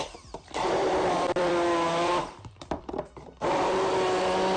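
Stick (immersion) blender puréeing watery green tomatoes, switched on in two bursts of a little under two seconds each with a short pause between; the motor whine holds a steady pitch through each burst.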